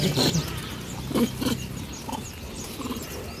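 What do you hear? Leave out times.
A troop of rhesus macaques. Short scattered high calls.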